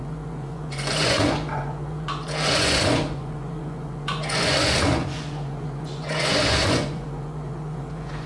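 Industrial sewing machine stitching a seam through layers of fabric in four short runs, each under a second, with a steady low hum in the pauses between them.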